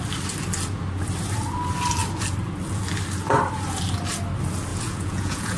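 Raw chicken mince being squished and kneaded by hand with chopped onions and herbs in a bowl: a soft, wet rustling that comes and goes with the hand's strokes. One sharp click a little past halfway is the loudest sound.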